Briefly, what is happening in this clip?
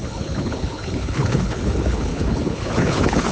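Wind buffeting the microphone over the wash of water around a small boat, with a few scattered knocks and clicks.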